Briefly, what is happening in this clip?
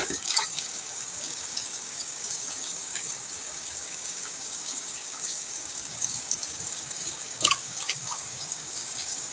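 Climbing perch (koi) splashing in shallow water in a plastic bucket.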